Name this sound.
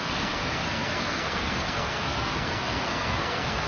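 rushing water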